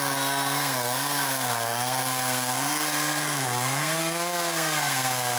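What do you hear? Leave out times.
Husqvarna 365 X-Torq two-stroke chainsaw cutting through a beech log under load, running at a steady high pitch.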